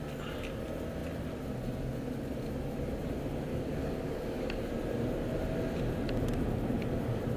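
Engine and road noise of a moving car heard from inside its cabin: a steady low rumble that grows slightly louder as the car drives on.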